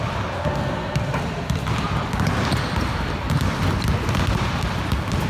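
Several basketballs bouncing irregularly on a wooden gym floor: overlapping thuds and knocks, coming thicker and louder about halfway through.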